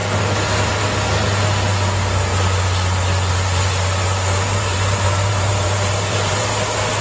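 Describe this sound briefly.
Peterson 6700B horizontal grinder running under load: a steady heavy diesel drone with a constant high whine over continuous grinding noise.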